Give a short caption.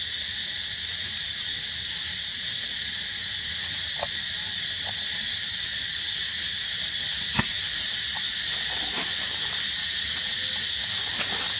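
Steady high-pitched insect chorus, a continuous even buzz, with a few faint ticks now and then.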